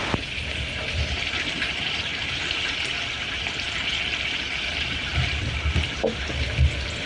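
Steady sizzling hiss of a cider-can chicken cooking under a domed metal lid over a wood fire, with a couple of short pops near the end.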